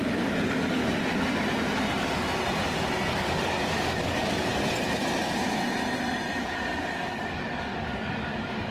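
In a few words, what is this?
freight train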